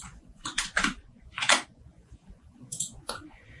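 A few faint, irregularly spaced computer keyboard keystrokes.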